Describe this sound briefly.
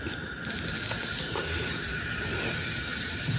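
CRT television picture tube and chassis being powered up for a test.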